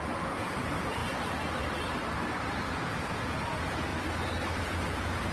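Steady rumble and rush of vehicle noise, even throughout, with a low hum underneath.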